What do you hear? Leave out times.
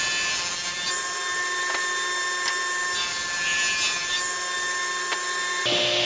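Table saw running and ripping the edges of 2x4 pine blocks square against the fence, a steady whine with cutting noise that varies as each block is fed through.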